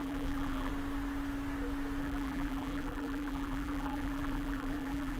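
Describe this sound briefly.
A faint, steady hum: one pure tone held unchanged, over low background noise.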